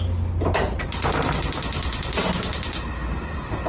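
Gas stove burner igniter clicking rapidly, about ten clicks a second for about two seconds, as the burner is lit.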